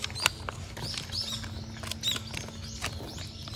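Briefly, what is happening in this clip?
Stray cats crunching dry food, a run of small irregular clicks and crunches, with birds chirping in the background. A steady low hum sits under it.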